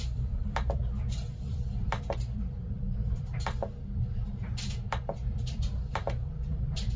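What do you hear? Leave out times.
Scattered light clicks of a computer mouse and keyboard, a dozen or so at uneven intervals, while decoder settings are saved in programming software, over a steady low hum.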